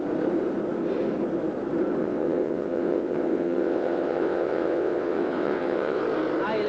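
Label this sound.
motorcycle engine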